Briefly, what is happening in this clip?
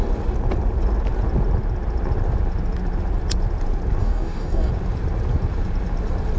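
Wind buffeting the microphone and wide road tyres rolling over fresh snow as an electric cruiser bike rides along.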